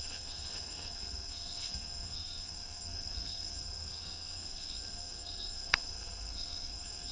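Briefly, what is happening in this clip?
Night insects, crickets among them, chirring.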